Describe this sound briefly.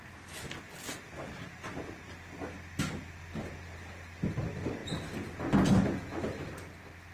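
Footsteps and scattered light knocks and clicks of someone moving around a ute.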